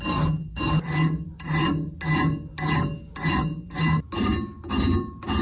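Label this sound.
file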